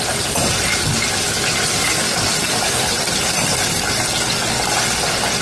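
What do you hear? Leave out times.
Chicken wings deep-frying in a pot of hot oil, a steady sizzle, with a few sharp knocks as metal tongs turn the wings and lift them out.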